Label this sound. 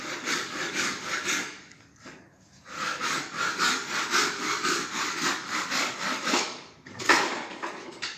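rasping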